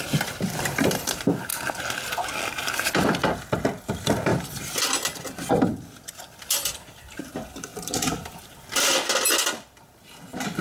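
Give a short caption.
Ratchet and socket on a long extension working the water pump pulley bolts: scattered ratchet clicks and metal clatter.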